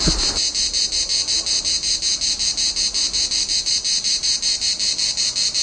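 Cicadas chirping high-pitched in a steady, even pulse of about five chirps a second.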